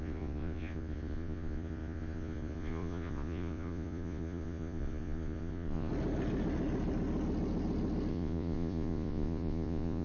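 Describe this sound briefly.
RV engine idling loudly through an exhaust cut open where the catalytic converter was sawn out and stolen, so the exhaust blows out unmuffled under the vehicle.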